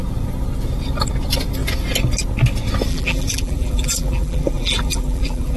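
A person chewing a mouthful of potato salad with the mouth closed: soft, scattered wet mouth clicks over a low steady hum, with one brief soft thump a little before the middle.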